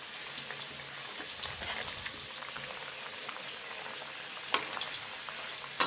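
Pork and brinjal stew sizzling and bubbling in a metal pan, a steady hiss. A metal spatula clicks against the pan a couple of times near the end.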